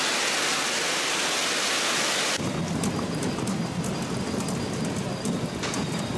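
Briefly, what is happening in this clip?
Steady hissing din of machinery on a potato-processing factory floor.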